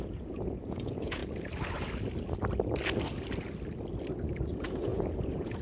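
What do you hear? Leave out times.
Wind buffeting the microphone and water sloshing against the hull of a small outrigger boat drifting at sea, with no engine running. Scattered light clicks and taps come through over it.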